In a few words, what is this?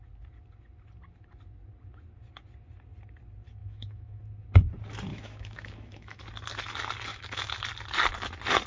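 card pack wrapper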